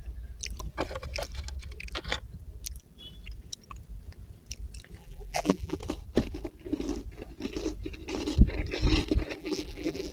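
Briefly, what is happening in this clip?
Close-up crunching and chewing of a dry Marie biscuit.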